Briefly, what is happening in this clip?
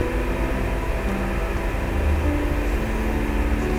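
A steady low hum with faint held tones underneath that shift now and then, and no sharp sounds.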